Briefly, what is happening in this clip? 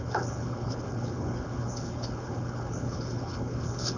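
A few faint clicks and a brief scrape of a gloved hand handling a cut piece of square steel tubing in a chop saw's vise, over a steady low hum.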